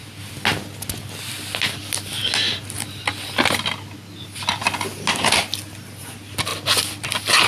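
Plastic DVD cases being handled: scattered sharp clicks and short rustles, a few to a second, as cases are closed, set down and picked up.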